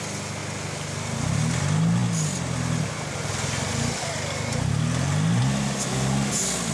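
4x4 pickup truck's engine revving up and down in repeated swells as it works against a rock in a shallow river.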